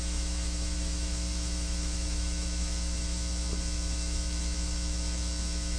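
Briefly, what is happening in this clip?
Steady electrical mains hum with a thin buzz over it, unchanging, with no clicks or motor noises standing out.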